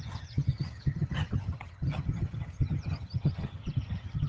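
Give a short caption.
Ridden horse cantering over show jumps on a sand arena.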